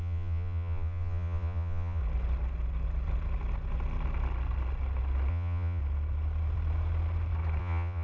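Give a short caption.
Briggs & Stratton LO206 single-cylinder four-stroke kart engine running at race pace, heard from on board the kart.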